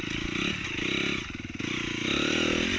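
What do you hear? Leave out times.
Honda CRF250R's single-cylinder four-stroke engine being ridden off-road, the throttle rising and falling, with frequent knocks and clatter from the bike over the ground.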